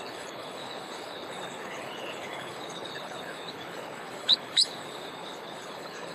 Wenderholm Regional Park, New Zealand - Dotterals
Waiwera, New Zealand, 6 September 2008